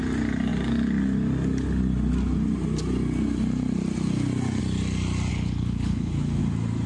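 Motorcycle engine running as the bike rides slowly past close by, its low engine note shifting in pitch.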